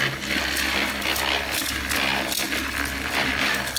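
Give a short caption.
Small electric motor of a DIY toy cleaning robot running with a steady hum. Scattered plastic clicks and rattles sound as the robot is pushed about on a wooden tabletop.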